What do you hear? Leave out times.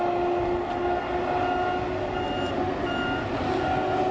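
Tigercat LX830D tracked feller buncher working, its FPT diesel engine and hydraulics running with a steady high-pitched whine.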